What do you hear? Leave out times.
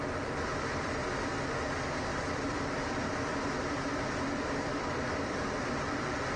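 Fighter jet cockpit noise in flight: the engine and rushing air make a loud, constant drone with several steady hum tones.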